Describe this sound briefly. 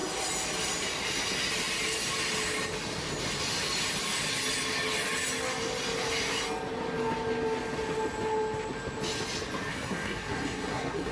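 Passenger train's F59PHI diesel locomotive horn.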